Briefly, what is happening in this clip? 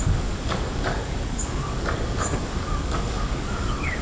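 A songbird singing faintly.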